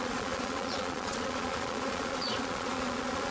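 Steady, dense buzzing of a swarm of honey bees in the air, many wings humming together. The swarm is being pushed into a new box, and the bees are flying all around it.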